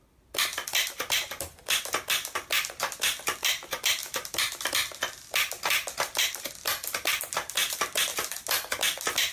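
Typing on a computer keyboard rigged to shoot BB pellets: a quick, uneven run of sharp clicks, several a second, starting about half a second in and stopping near the end.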